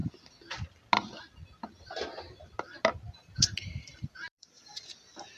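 Irregular light knocks and clicks of a wooden stirring stick against a metal cooking pot as porridge is stirred.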